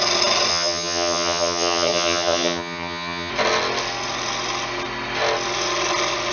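Freshly sharpened 3/4-inch Robert Sorby skew chisel cutting a wooden pen blank spinning on a lathe, a steady shearing hiss as the edge rounds the blank. The cutting sound drops away briefly twice, about two and a half and four and a half seconds in.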